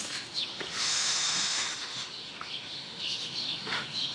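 Small birds chirping and twittering in the background, with a loud harsh hiss lasting about a second, about a second in.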